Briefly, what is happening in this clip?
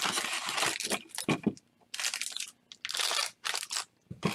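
2018 Topps Chrome baseball hobby boxes being torn open by hand and the wrapped card packs pulled out and stacked: irregular bursts of tearing and crinkling with sharp taps and clicks.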